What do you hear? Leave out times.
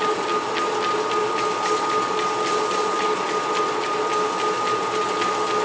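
Life Fitness treadmill running with a steady motor whine on two tones, and a Chongqing dog's paws ticking quickly and lightly on the moving belt as it trots.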